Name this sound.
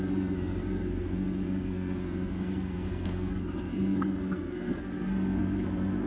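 boat engine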